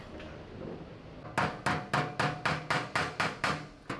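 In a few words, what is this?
hammer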